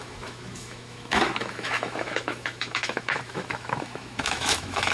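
Plastic snack wrappers crinkling and rustling as a hand rummages through packets on a wire shelf: a quick, irregular run of sharp crackles and clicks that starts about a second in.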